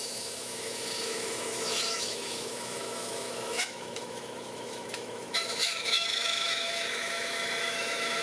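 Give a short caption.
Scattered light clinks and taps of glass and small parts.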